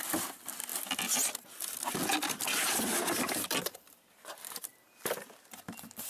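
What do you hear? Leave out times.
Cardboard packaging rustling, scraping and tearing as a boxed Tre Spade TC-12 electric mincer is pulled out of its box, in loud irregular bursts.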